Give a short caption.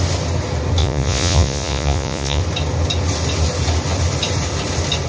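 Food sizzling in a frying pan, with a few light clicks of a utensil stirring, over a steady low hum.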